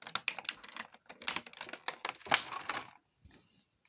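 Clear plastic packaging tray crackling and clicking in a quick, irregular run as it is handled and pried open to free the action figure; the crackling stops about three seconds in.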